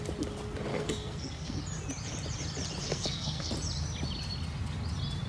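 Small birds chirping repeatedly in quick, falling notes over a steady low outdoor rumble. A faint steady tone sounds through the first second or so.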